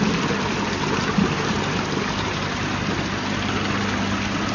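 Water running and splashing in a recirculating fish-farm tank, an even rushing trickle, with a steady low pump hum underneath.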